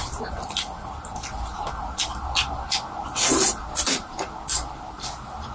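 Eating sounds: scattered wet mouth clicks from chewing, and a short slurp of creamy pasta noodles a little past halfway, followed at once by a sharp click.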